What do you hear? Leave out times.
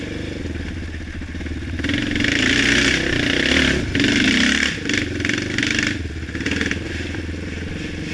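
ATV engine running under load on a rough woods trail, rising in several revving surges between steadier stretches.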